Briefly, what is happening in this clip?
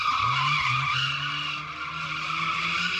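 A sports car's engine revving up and down again and again as it drives a cone course, with its tyres squealing through long slides.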